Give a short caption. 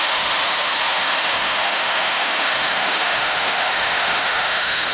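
PA SMS-190T electric slide miter saw (sliding circular saw) running and cutting through a thick wooden deck board with a loud, steady whine.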